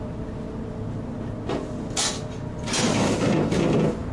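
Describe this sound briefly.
A low steady hum.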